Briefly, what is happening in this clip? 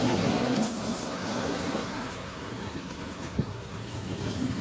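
Passenger train passing close at speed behind a WAP-7 electric locomotive.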